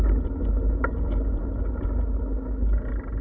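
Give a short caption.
Riding a bicycle over brick paving, heard through a camera on the moving bike: a steady low rumble of wind and road vibration, with sharp clicks and rattles now and then.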